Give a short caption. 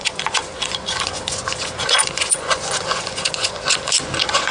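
Metal hand tools clicking and clinking against steel bolts in irregular sharp ticks and knocks.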